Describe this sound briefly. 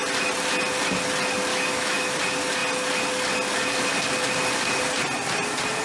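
Industrial UV inkjet printing module running on its vacuum table: a steady whirring hum with rapid, irregular small clicks.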